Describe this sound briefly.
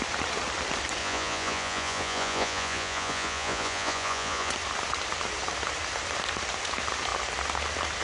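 Heavy rain falling steadily through woodland, a constant hiss with many individual drops ticking close by.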